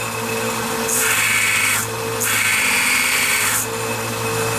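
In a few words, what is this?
belt grinder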